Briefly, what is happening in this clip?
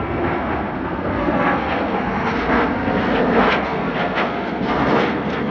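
Dassault Rafale's twin Safran M88 turbofan engines roaring through a low display pass, the jet noise swelling and fading as it manoeuvres. A rising-and-falling whooshing sweep runs through it, with a crackle at the loudest points.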